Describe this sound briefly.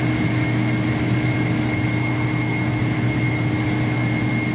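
Cordless electric leaf blower running steadily, a strong rush of air with a constant whine, blowing dust out of a vacuum cleaner's dust cup and filter.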